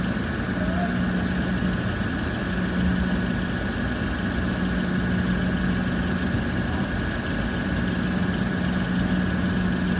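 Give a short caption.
Level crossing audible warning alarm sounding a steady high tone, over car engines idling in the queue at the lowered barriers.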